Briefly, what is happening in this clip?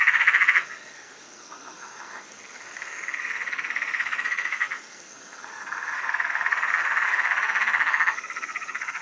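A frog chorus.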